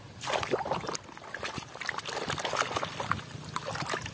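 Water splashing and sloshing in a basin as a hand scrubs a muddy plastic toy under the surface, with irregular splashes and drips starting about half a second in.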